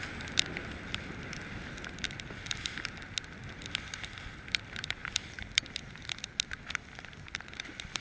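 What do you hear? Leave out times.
Choppy sea and wind heard from a small boat underway.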